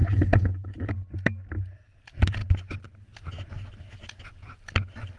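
Wind buffeting a body-worn action camera's microphone in a gusty low rumble, with scattered sharp clicks and snaps throughout.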